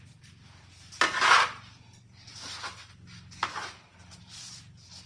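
Metal bench scraper sliding and scraping across a wooden cutting board as it scoops up a pile of grated Parmesan, in a few short strokes, the loudest about one and a half seconds in.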